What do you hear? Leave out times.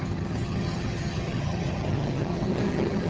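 CN freight train cars rolling past with a steady rumble and wheels clacking over the rail joints.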